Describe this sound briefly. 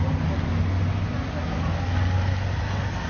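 Steady low rumble of road traffic and engines, with voices in the background.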